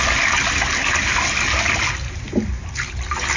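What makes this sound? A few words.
water tap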